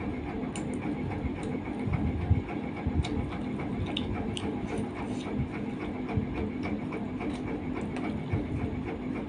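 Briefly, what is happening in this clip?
Close-miked eating sounds: chewing and mouth clicks as rice and curry are eaten by hand.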